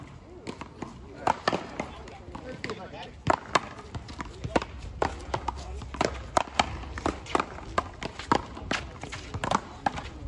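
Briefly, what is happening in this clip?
Paddleball rally: a hard rubber ball being struck by paddles and smacking off the concrete wall in quick, irregular knocks, with players' shoes scuffing on the court.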